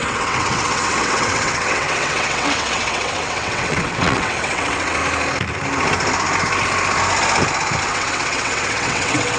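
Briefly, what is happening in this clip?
Side-loading garbage truck's engine running as it moves along the kerb.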